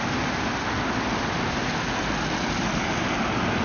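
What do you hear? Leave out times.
Heavy rain hissing on wet ground with traffic, and the diesel engine of a Dennis Sabre fire engine as it pulls out.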